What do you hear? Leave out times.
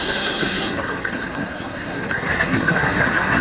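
Scuba diver breathing through a regulator, heard underwater: a hissing draw on each inhale.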